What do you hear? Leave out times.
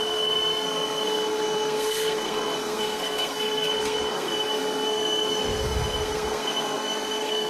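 Milwaukee M18 2-gallon cordless wet/dry vac (model 0880-20) running steadily, a motor hum with a steady high whine, as it sucks sawdust off a bench mat through its hose.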